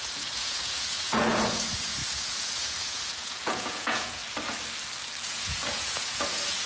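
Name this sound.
sizzling steak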